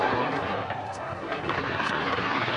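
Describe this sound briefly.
Fireworks fired from the sides of the Taipei 101 skyscraper: a dense, continuous barrage of overlapping bangs and crackling.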